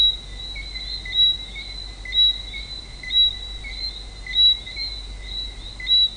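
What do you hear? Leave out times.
Chorus of frogs calling: a dense, steady high-pitched chirping.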